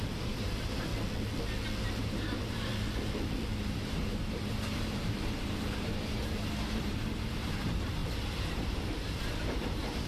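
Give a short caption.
Inside a former Tokyu 8000 series electric commuter train running at speed: a steady rail rumble under a constant traction-motor hum.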